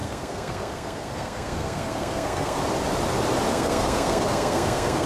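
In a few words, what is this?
waves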